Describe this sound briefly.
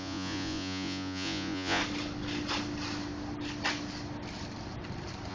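A sheet of aluminium foil crinkling and rustling in several short, crackly bursts as it is handled and laid out, over a steady low hum.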